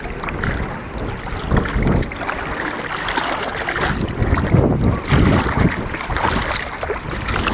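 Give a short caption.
Splashing footsteps wading through shallow seawater, a regular run of splashes, with wind buffeting the microphone.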